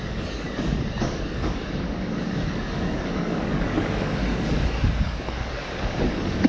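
Street noise dominated by a steady low rumble of a passing vehicle, with a few scattered knocks and clatter.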